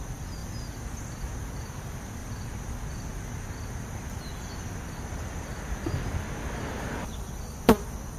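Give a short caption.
Steady high-pitched trilling of insects on a late-summer lawn.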